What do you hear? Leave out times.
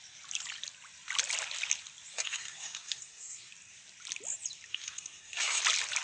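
Footsteps through wet mud and elephant grass: swishing and splashing in separate bursts.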